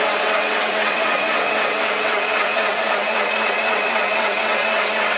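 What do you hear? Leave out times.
Electric countertop blender running at full speed, blending tomatoes with ice into juice: a steady motor whine.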